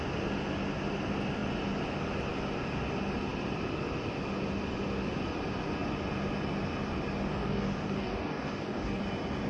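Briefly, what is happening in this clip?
E7 series Shinkansen train pulling slowly into the station alongside the platform: a steady rumble of wheels and traction motors with high, steady whines over it.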